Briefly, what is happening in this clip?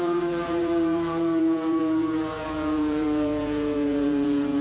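2020 Yamaha R6's inline-four on a motorcycle dyno, breathing through a shortened stock muffler with its packing removed and a cat-delete pipe, making its baseline full-throttle pull.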